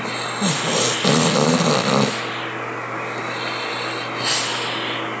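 A sleeping dog snoring: one snore lasting about a second and a half, starting about half a second in, and a fainter breath a few seconds later.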